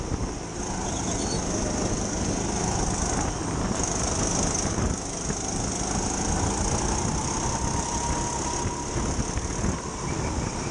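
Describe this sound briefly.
Racing go-kart heard on board at speed.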